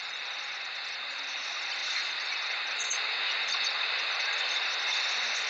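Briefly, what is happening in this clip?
Steady background hiss with a faint high, even ringing band above it; no voice.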